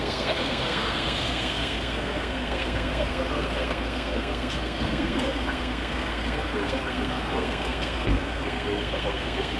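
A car engine idling with a steady low hum under the murmur of a crowd's voices. Near the end comes a single loud thud, a car door being shut.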